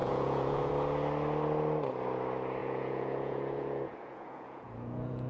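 BMW Alpina B8 Gran Coupe's 4.4-litre twin-turbo V8 accelerating hard away, its note rising, dipping at an upshift about one and a half seconds in and then rising again. The sound drops away about three and a half seconds in, and a steadier engine note returns near the end.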